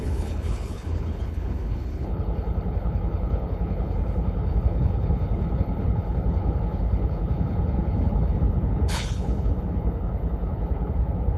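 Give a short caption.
Freight cars rolling past on the rails.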